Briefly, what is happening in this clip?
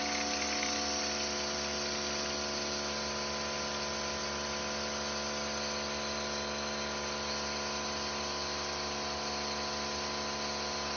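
Electric pressure-washer pump running steadily, a hum with several steady tones under the hiss of its water jet spraying an air-conditioner coil.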